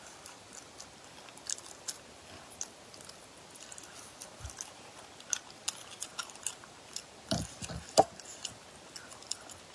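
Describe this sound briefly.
Close-up mouth sounds of eating spicy stir-fried snails: chewing with scattered small sharp clicks.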